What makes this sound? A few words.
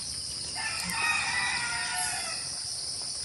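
rooster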